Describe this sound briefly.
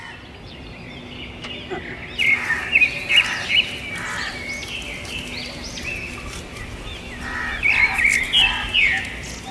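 Birds chirping in three short bouts of quick rising and falling calls over a steady faint outdoor background.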